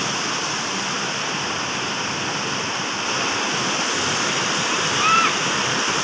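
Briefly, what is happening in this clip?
Small waterfall pouring over rocks into a stream pool.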